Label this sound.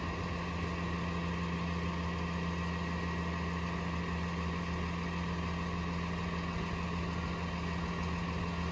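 garbage truck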